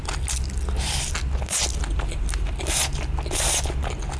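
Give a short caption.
A person crunching and chewing fried vegetable skewers: many short, sharp crisp bites scattered irregularly throughout.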